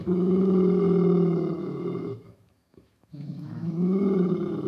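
Dog making two long, low, guttural growling vocalizations of about two seconds each, a growl-like "singing".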